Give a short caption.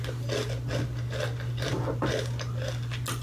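A person chewing crunchy hot chips: a run of crisp crunches with short pauses between bites. A steady low hum lies underneath.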